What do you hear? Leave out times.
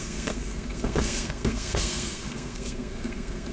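Hands handling a stack of cardboard trading-card boxes: a few light taps and knocks.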